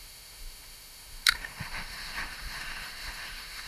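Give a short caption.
Water splashing and lapping at the side of a small boat.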